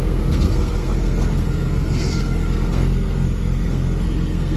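Jeep Grand Cherokee WJ engine idling steadily: an even, low hum that holds the same pitch throughout.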